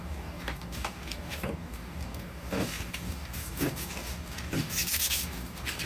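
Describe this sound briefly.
Small scattered clicks and taps from a plastic cup and hands working over a canvas while pouring acrylic paint.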